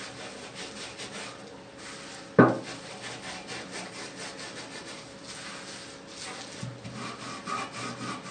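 Gloved hands rubbing gritty coffee-ground paste into a deer antler: a quiet, continuous rapid scratching and rubbing. One sharp knock about two and a half seconds in is the loudest sound.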